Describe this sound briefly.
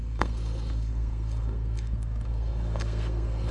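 A steady low rumble with scattered light clicks and knocks of cardboard boxes being picked up and handled.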